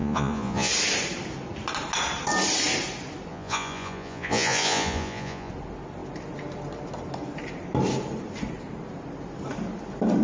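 Cement paste being scooped and scraped into a Vicat mould against the sides of a metal mixing pan: about five short gritty scrapes, with a quieter spell in the middle.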